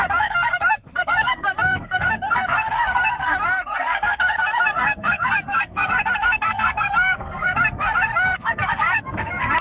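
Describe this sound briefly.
Goose calls blown by several hunters, a dense run of quick honks and clucks, mixed with the honking of the flocks of geese overhead. It goes on without a break.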